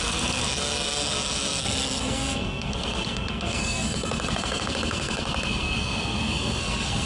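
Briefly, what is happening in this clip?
Small electric motors of remote-control Huina excavators whining, the pitch sliding up and down as the booms and buckets move.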